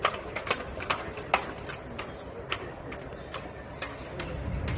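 Sharp clacks and taps at uneven intervals from a ceremonial drill formation's heel strikes and equipment, most of them in the first second and a half and fewer after. A low hum rises near the end.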